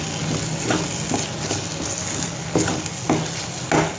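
Metal spoon stirring masala paste frying in oil in a metal kadai: a low sizzle with several knocks and scrapes of the spoon against the pan, the loudest near the end. The masala is being fried until it begins to release its oil.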